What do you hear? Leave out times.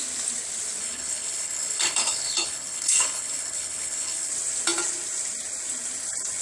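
Briouats (almond-filled pastry triangles) sizzling steadily in hot frying oil.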